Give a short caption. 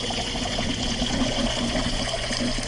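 Water falling as a curtain of drops from the overhead beam of a cedar water wall and splashing into its basin, a steady trickling patter, with a steady low hum beneath.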